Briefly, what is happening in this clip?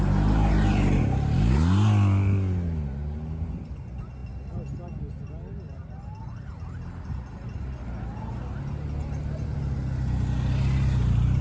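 Race-convoy vehicles, a team car, ambulances and vans, drive past close by on a wet road: three loud pass-bys, each engine note dropping in pitch as it goes by, with tyre hiss off the wet tarmac.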